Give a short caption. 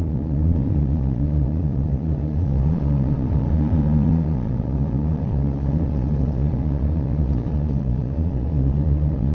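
Steady engine drone and road noise heard from inside a vehicle's cab while it drives along at cruising speed.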